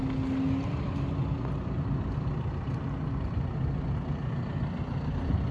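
John Deere 710L backhoe loader's diesel engine running steadily while the backhoe boom and bucket are worked hydraulically, with a steady hum on top of the engine noise.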